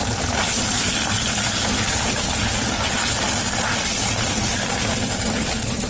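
Fish pieces marinated in turmeric and salt frying in hot oil in a kadai: a steady sizzle with fine crackling.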